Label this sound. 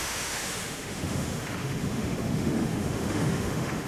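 wind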